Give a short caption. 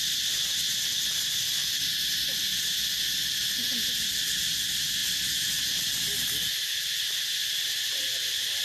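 Loud, steady chorus of insects shrilling.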